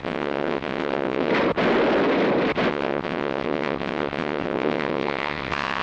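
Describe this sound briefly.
Motorcycle and jeep engines revving in a chase, their pitch rising and falling over a noisy rush.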